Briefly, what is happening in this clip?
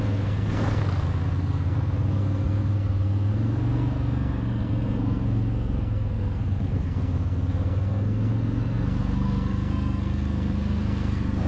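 ATV engine running steadily at trail pace, its pitch rising and falling a little with the throttle.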